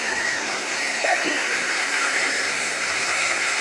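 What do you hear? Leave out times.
Hand-held hair dryer running steadily, blowing air across wet acrylic paint to spread the white over the colours in a Dutch pour.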